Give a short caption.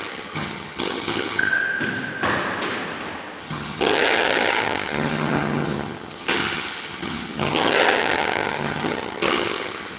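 Squash rally.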